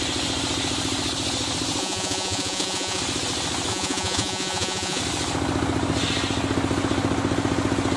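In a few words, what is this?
sawmill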